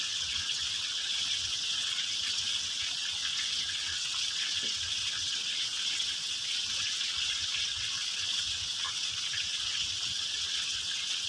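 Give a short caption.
Chicken pieces deep-frying in hot oil in a wok: a steady sizzle with small crackles.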